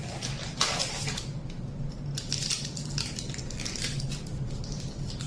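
Aluminium foil crinkling and crackling in irregular bursts as hands squeeze and press it into shape.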